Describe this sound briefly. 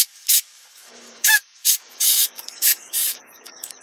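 Repeated finger-whistle attempts: short, breathy puffs of air blown hard past the fingers and curled tongue.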